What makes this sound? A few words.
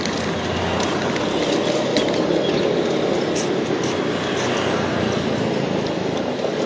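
street traffic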